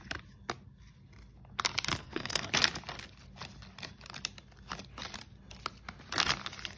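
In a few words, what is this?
plastic wrapper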